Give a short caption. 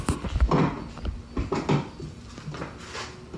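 Tail lamp lens assembly being pulled out and handled against the car's rear panel.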